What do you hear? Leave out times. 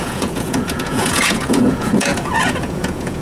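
Hands turning a photocell into the wall pack housing and handling the wires, giving scattered small clicks and rattles.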